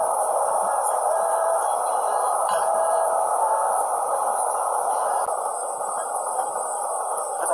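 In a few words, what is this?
cooking pot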